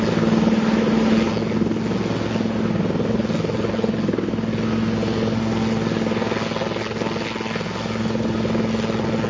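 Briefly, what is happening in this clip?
Sikorsky S-76A helicopter taxiing on the ground, its twin turbine engines and main rotor running. The sound is a steady, even engine-and-rotor noise with a constant low hum.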